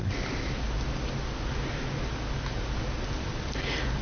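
A single computer mouse click near the end, over a steady low hum and hiss.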